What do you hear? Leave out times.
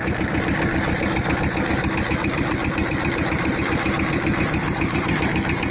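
Single-cylinder diesel engine of a two-wheel power tiller idling steadily, with a fast, even knock from its firing strokes.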